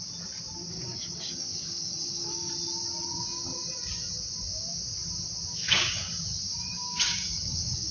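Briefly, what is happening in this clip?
A steady, high-pitched insect chorus of crickets trilling without a break.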